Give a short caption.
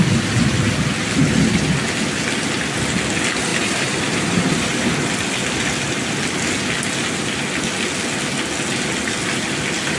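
Steady rain with low rumbles of thunder now and then.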